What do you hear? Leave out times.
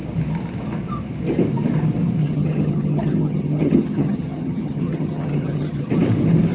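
Mugunghwa-ho passenger train running, heard from inside the carriage.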